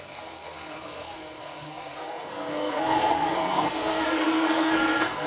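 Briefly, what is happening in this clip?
A belt-driven drilling spindle powered by a small 775 DC motor runs a 6.3 mm drill into steel, making a steady cutting and rubbing noise over the motor's whine. A drill this size is about the limit of the motor in solid steel.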